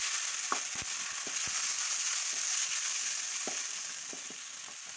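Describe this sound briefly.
Chopped tomatoes sizzling in hot oil with ginger-garlic paste, stirred with a wooden spoon that gives a few clicks against the pan.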